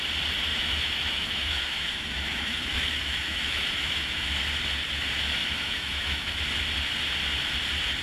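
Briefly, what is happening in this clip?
Steady wind rush over the camera from a Honda VTR1000 motorcycle cruising at a constant speed, with a low rumble underneath.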